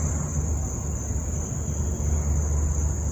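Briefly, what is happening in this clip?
Steady high-pitched chorus of crickets, with a low steady rumble underneath.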